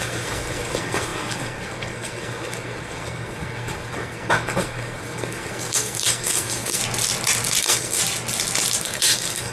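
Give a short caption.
Trading-card pack wrappers being torn open and crinkled, with clicks and rustles of cards being handled. The sounds come in two busy spells with a quieter stretch between.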